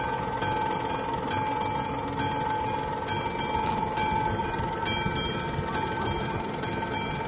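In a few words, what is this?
level crossing bell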